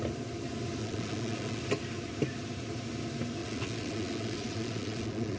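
Water spinach hissing and sizzling in a hot, steaming wok as it is stirred with a metal spatula, which knocks sharply against the wok twice about one and a half seconds in.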